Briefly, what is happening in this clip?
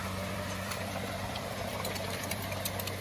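Heavy construction machinery running: a diesel engine's steady drone, with a higher tone above it that wavers up and down.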